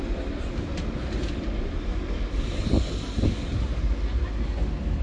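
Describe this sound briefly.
Train at the railway station: a steady low rumble.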